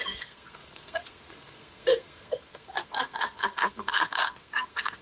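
A sharp knock with a brief rustle at the very start, then, from about two seconds in, a run of short, quick bursts of a person giggling under their breath.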